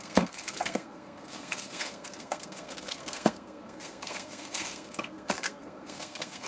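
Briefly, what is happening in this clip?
A plastic bag liner crinkles as it is pulled out of a cardboard shipping box.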